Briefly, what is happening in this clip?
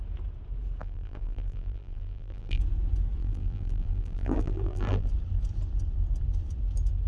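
Car cabin noise while driving, a steady low rumble of engine and tyres.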